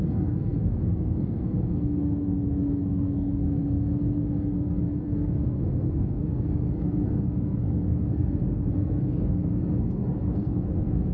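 Airbus A319 cabin noise heard from a window seat over the wing: the steady rush and drone of the jet engines and airflow during the descent to land, with a steady low hum running through it that drops out briefly about half a second in.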